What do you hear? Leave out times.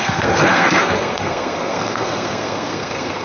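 Inside a car halted in traffic.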